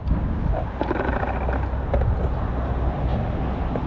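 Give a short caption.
Skateboard on rough asphalt.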